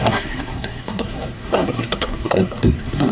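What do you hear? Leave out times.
Hands working a canvas top into a pop-up camper's metal track: irregular knocks and clicks against the metal, with fabric rustling between them.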